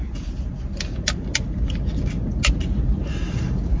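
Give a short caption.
A handful of sharp clicks and ticks from a plastic soda bottle being handled and its screw cap twisted, over a steady low rumble.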